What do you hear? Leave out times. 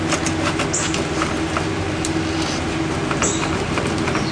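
Handling of a sheet of EZ-Cool foam-core foil insulation: scattered small clicks and rustles over a steady low hum.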